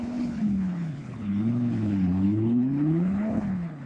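Audi R8 sports car engine revving as the car pulls away and accelerates, its pitch rising and falling several times and climbing highest near the end before fading as the car moves off.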